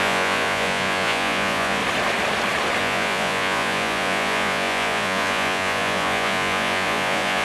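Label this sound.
waterfall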